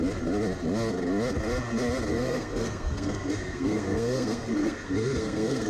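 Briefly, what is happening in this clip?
Yamaha YZ250X two-stroke dirt bike engine being ridden hard, revving up and dropping back over and over.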